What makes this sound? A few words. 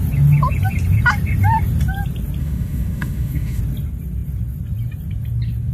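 animal calls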